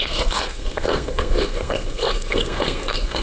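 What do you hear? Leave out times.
Close-miked biting and chewing of crispy, sauce-coated fried meat: dense, irregular crunching throughout.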